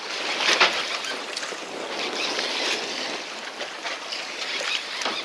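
Sea water splashing and sloshing around a small fishing boat, with wind on the microphone; a louder splash about half a second in.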